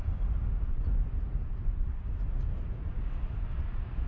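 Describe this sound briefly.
Jet airliner engine rumble, steady, mixed with low wind buffeting on the microphone.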